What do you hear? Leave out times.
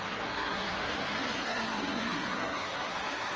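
Heavy diesel truck engine running at low speed and revving up and down as the truck manoeuvres.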